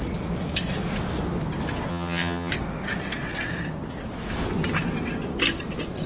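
A steady low rumble with scattered short clinks and scuffs as a mooring rope and anchor chain are handled on a concrete bridge piling.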